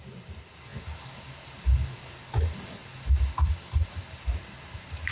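Soft, scattered clicks of a computer mouse and keyboard while drawing in CAD software, about ten of them starting about one and a half seconds in.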